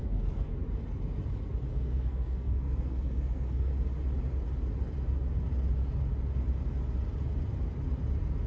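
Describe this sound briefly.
Steady low rumble of a car driving, engine and road noise without a break, with a few faint short knocks.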